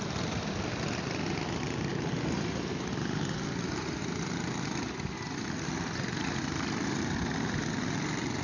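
A pack of racing go-karts' small engines running together at speed, a loud, steady, dense buzz.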